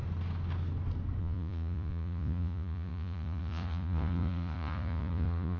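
Steady low mechanical rumble, with a few light knocks and clicks over it, the sharpest about three and a half seconds in.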